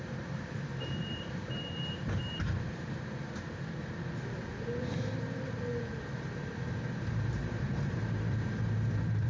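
Interior of a Solaris Urbino 18 articulated city bus with its steady running hum: three short high beeps of the door-closing warning, then a loud knock as the doors shut. A few seconds later the drivetrain note rises and falls, and the low hum grows louder near the end as the bus gets under way.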